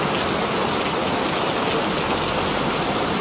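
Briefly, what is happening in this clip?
Steady rain falling: an even hiss flecked with many small drop ticks, unchanging throughout.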